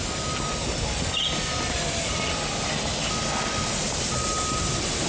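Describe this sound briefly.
A vehicle's backup alarm beeping at an even pace, one steady pitch. Two spells of loud low rumbling.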